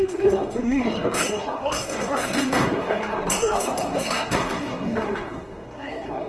National amusement park, Ulaanbaatar, Mongolei - ring game
game where little rings had to be thrown on glass bottles, no one succeeded...